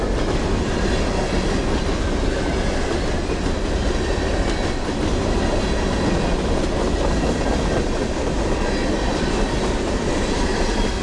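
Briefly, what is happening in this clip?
A long freight train rolling past, the wheels of its cars on the rails making a steady, loud, unbroken noise.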